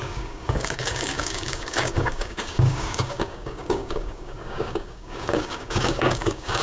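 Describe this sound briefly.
Plastic shrink-wrap crinkling and tearing as it is pulled off a cardboard kit box, with the cardboard end flap being opened and many small rustles and clicks of handling.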